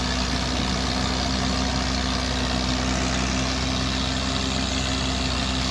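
Diesel engines of a Mahindra 585 and a Farmtrac 45 tractor running steadily under heavy load as they pull against each other in a tug-of-war.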